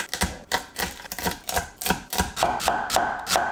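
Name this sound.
knife chopping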